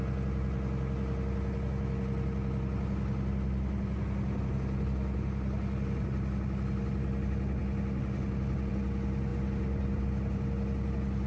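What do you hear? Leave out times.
A ferry boat's engine running steadily, heard from on board the deck as a loud, even hum.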